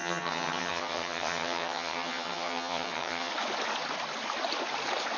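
Stream of water rushing steadily over rocks.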